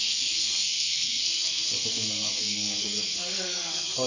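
A steady high-pitched hiss runs throughout without change. From about halfway in, people's voices are heard faintly over it.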